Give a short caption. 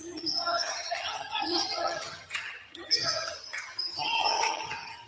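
Basketball dribbled on a hardwood gym floor, a series of low thuds, with short high-pitched sneaker squeaks and players' voices calling out on court, all echoing in the gym.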